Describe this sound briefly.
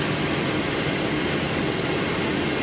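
Steady, loud rushing noise on the flight deck of a Boeing 777 on final approach: airflow and engine noise, with no distinct tones or knocks.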